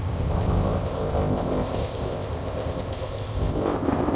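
Wind buffeting the microphone, a loud irregular low rumble, with gusts swelling about halfway through and again near the end.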